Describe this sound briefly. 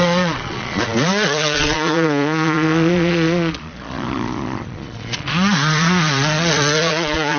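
Dirt bike engine revving hard and running through the gears, its pitch repeatedly climbing and dropping with each shift.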